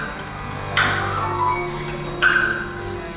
臺灣戲曲中心, Taipei City, Taiwan - before the performance
The instrument was tuned before the performance